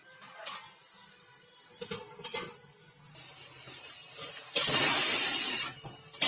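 A spatula knocks and scrapes against a kadai of chicken masala frying in oil, several short clinks. Partway through comes a rising hiss, then a loud burst of sizzling hiss lasting about a second as the steel lid comes off the hot pan.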